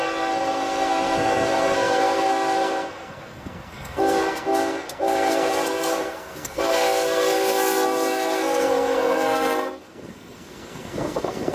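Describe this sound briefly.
CSX freight locomotive's horn sounded as it approaches, in several blasts.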